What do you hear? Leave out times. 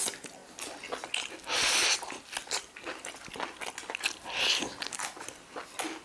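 Close-up eating sounds: irregular crunchy bites and chewing of roasted duck meat and bone and of raw cucumber slices, with many sharp crunches.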